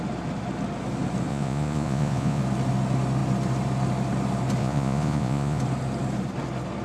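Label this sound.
car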